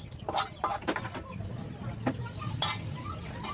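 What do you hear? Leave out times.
Metal ladle scraping and clinking against a metal wok as the cooked fish is scooped out, with a few sharp clinks among softer scrapes.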